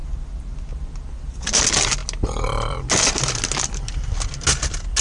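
MRE plastic food pouches and packaging crinkling and rustling in loud, irregular bursts from about one and a half seconds in, over a low steady hum.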